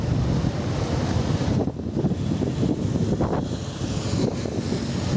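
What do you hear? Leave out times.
Wind buffeting a helmet-mounted microphone on a moving motorcycle, with the bike's engine running underneath the rush.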